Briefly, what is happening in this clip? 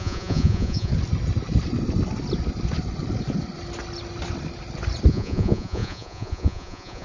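A car engine idling steadily, with an irregular low rumble of wind buffeting the microphone.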